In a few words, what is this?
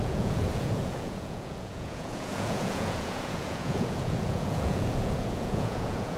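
ocean waves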